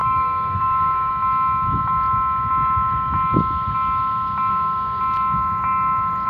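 Level crossing warning bell ringing, struck about three times every two seconds, each strike ringing on in two high tones over a low rumble: the signal that a train is approaching.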